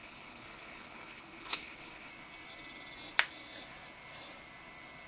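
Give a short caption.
Computer keyboard keys being pressed.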